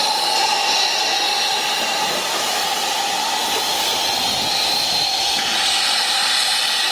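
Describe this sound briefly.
Mallet tank steam locomotive hissing steadily as it stands and moves off.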